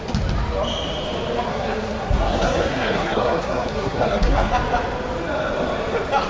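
Four dull, deep thuds a couple of seconds apart, like dumbbells being set down on a gym floor, under background chatter of voices in a large room.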